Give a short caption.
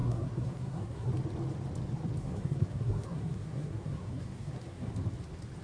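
A long roll of thunder over steady rain.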